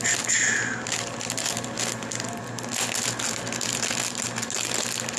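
Packaging crinkling and rustling as it is handled, with one sharp click about two and a half seconds in.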